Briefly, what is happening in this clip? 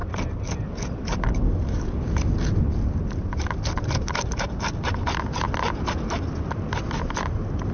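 Knife scraping and cutting a small fish on a plastic cutting board to make bait strips.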